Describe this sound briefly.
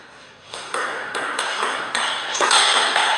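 Table tennis ball struck back and forth in two rallies: a run of sharp, ringing clicks as the ball hits the paddles and the table, with a short lull between the rallies.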